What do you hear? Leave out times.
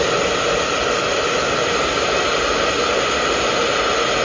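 Hot-air blower running steadily, a rush of air with a faint whine, heating the old contact cement between a sneaker's sole and upper to soften it so the sole can be pulled off.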